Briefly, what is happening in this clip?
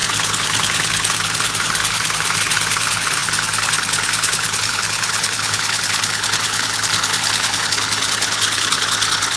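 Tractor engine idling steadily, with an even low hum that does not change.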